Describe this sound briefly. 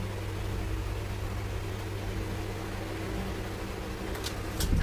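Steady low electrical hum of a running fan, with a faint hiss.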